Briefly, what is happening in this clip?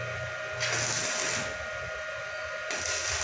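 Stick welding with an E6013 rod on steel angle bar.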